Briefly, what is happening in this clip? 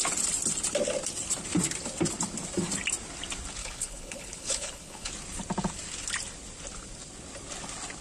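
A black cylindrical shrimp trap (covo) being hauled out of the water and handled in a wooden canoe: water dripping and splashing off it, with irregular knocks and rustles.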